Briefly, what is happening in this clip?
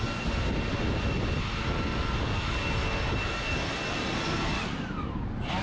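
Large drum shop fan running steadily: a loud rush of air with a faint high whine from the fan.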